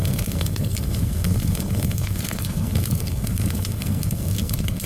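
Wood fire burning, with irregular sharp crackles and pops over a steady low rumble.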